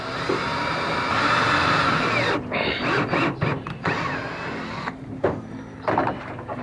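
Ratchet tie-down strap being worked: a steady rushing as the webbing is pulled through, then a series of sharp clicks and knocks from about two and a half seconds in.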